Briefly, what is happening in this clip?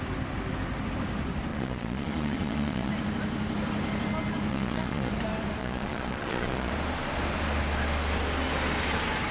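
City road traffic: a steady noise of vehicles on a busy street.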